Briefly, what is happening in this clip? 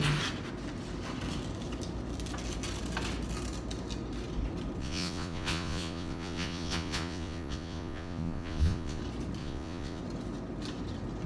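Scissors cutting paper: short, irregular snips as the blades close, with light rustling of the paper as it is turned.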